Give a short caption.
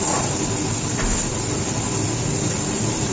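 Steady whirr of a kitchen extractor hood fan over the hiss of diced onion frying in oil for a sofrito.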